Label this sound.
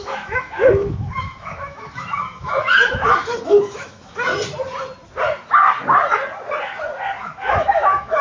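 dog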